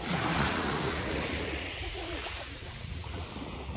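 Calm sea water lapping at the shore, with wind buffeting the microphone.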